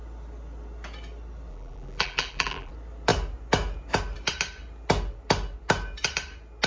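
Hand hammer striking red-hot steel bar stock on an anvil to draw it out: a string of sharp blows, each with a short ring. The blows start about one and a half seconds in and then come at roughly three a second.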